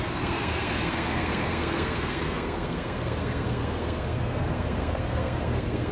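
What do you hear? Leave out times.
Outdoor central air-conditioner condenser units (Carrier and Goodman) running: a steady low compressor hum under the even rush of the condenser fans, with rain falling.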